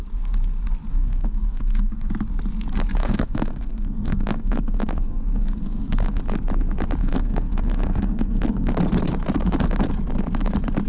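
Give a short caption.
Mountain bike rolling over a gravel track: a steady rumble of tyres on loose stones with constant crunches and jolts, and wind buffeting the microphone.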